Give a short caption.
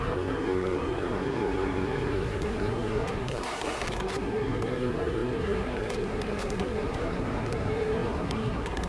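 Yamaha MX King single-cylinder four-stroke engine, bored up to about 170 cc, at full throttle on a top-speed run.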